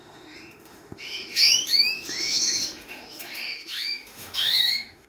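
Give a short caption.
Caged European greenfinch and canaries chirping.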